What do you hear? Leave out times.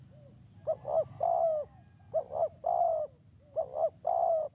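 Spotted dove cooing over and over.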